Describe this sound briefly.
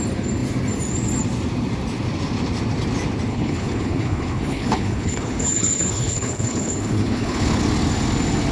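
Street traffic of passing diesel trucks: a steady low engine rumble.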